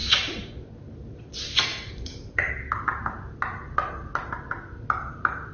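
A woman kissing a pet cockatiel: two longer breathy kisses, then a rapid run of short, sharp kissing smacks, about three a second.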